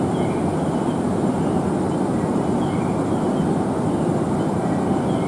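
A train at the platform giving a steady rumble, with faint short high squeaks now and then.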